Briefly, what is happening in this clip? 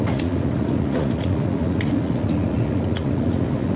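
Steady low hum and rumble of restaurant room noise, with scattered small clicks and taps.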